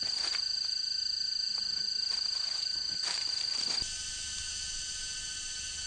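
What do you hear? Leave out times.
Insects droning steadily at a high pitch, with a few brief crunches of footsteps on dry bamboo leaf litter.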